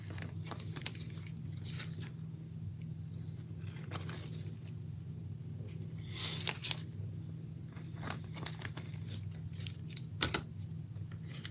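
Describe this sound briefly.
Scattered soft rustles and clicks of trading cards being handled and slid into plastic sleeves and toploaders, over a steady low hum.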